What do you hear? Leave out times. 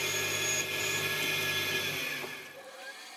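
Metal lathe running while a boring bar cuts inside the spinning workpiece, a steady whir of many tones.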